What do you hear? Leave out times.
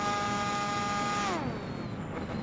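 Homemade RC plane's motor and propeller, heard from on board: its whine rises and falls repeatedly.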